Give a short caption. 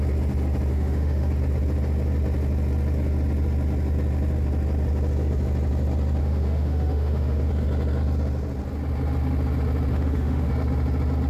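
A dirt-track race car's V8 engine running loud and close.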